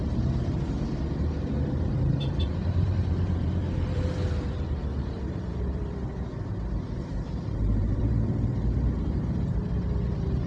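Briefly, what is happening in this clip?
Slow road traffic: a continuous low rumble of vehicle engines and tyres, with the pitch of passing engines rising and falling now and then.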